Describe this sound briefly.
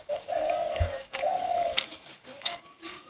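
A dove cooing, in two runs of short low coos.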